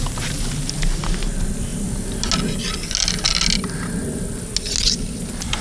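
Rustling and light clicking from movement in tall grass: clothing brushing and compound-bow gear being handled, in short irregular bursts, busiest in the middle.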